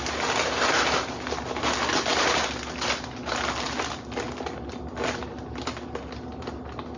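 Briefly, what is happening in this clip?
Plastic poly mailer bag crinkling and rustling in irregular bursts as it is handled and opened and a garment pulled out, with a few sharp crackles.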